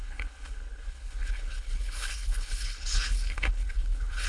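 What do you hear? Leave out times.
Wind buffeting the microphone during a snowboard run, with the hiss and scrape of the board sliding over snow swelling and fading as the rider turns.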